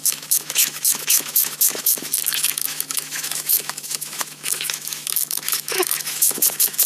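Hand ratchet wrench clicking steadily, about four clicks a second, as a bolt on the tractor's front axle housing is backed out.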